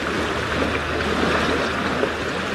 Roth an der Our, Deutschland - Bettel, border river Our
Am Grenzfluß Our der nach einer regnerischen Nacht gut gefüllt und aufgewühlt hier gut knietief Wasser führt. Das Geräusch des fließenden Wassers. Im Hintergrund das sonore Brummen von Fahrzeugen auf der nahe liegenden Bundesstraße.
At the border river Our. After a rainy night the river is well filled with water and here about knee deep. The sound of the troubled water. In the background the sonorous hum of traffic at the main street.
7 August, 13:15